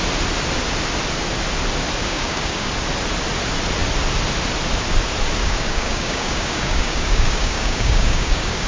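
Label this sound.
wind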